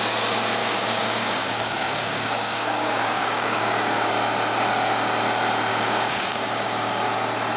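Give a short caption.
Ballast tamping machine running.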